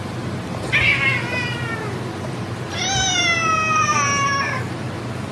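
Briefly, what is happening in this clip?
Domestic cats meowing: a short falling meow.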